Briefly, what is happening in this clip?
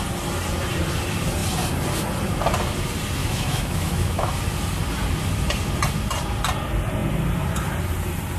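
Busy street-market ambience: a steady low rumble of traffic with scattered knocks and clicks and faint voices.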